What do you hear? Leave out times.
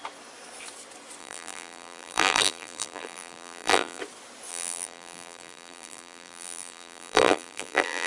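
About six sharp metallic clanks of a utensil or container knocking against a stainless steel mixing bowl as filling ingredients are tipped in.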